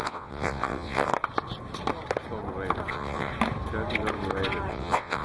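Paddleball rally: a rubber ball struck by paddles and rebounding off a concrete wall and court, giving a run of sharp, irregular smacks, with voices talking in the background.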